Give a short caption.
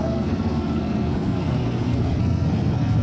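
Street traffic.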